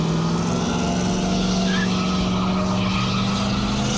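A car doing a burnout, its engine held at high, steady revs while the rear tyres spin and squeal on the pavement.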